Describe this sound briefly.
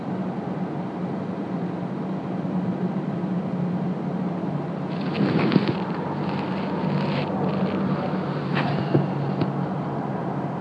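Chevy Colorado pickup's engine idling, heard as a steady low hum inside the cab.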